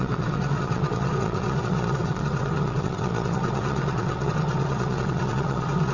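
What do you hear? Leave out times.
Sunbeam electric can opener: a few clicks.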